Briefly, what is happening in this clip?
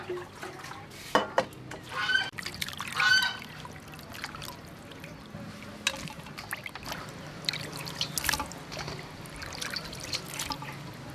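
Fish balls being rinsed with water in a metal bowl, with splashing and clinks of the bowl, while fowl honk a few times in the background.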